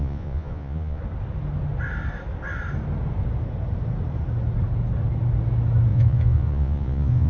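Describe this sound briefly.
A crow cawing outdoors.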